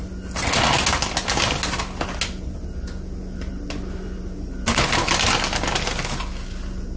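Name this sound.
cheese sprinkling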